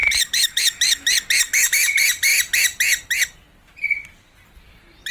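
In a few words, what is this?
kestrel chick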